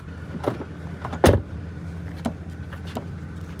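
A hand knocking and pressing on a Tesla Model 3's charge port door that won't open: several short knocks, the loudest about one and a half seconds in, over a steady low hum.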